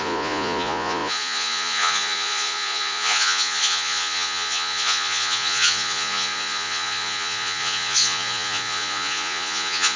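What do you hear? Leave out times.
Froothie Optimum 600 slow masticating juicer running with a steady motor whine, with irregular cracking and crunching as whole clementines are fed down the chute and crushed.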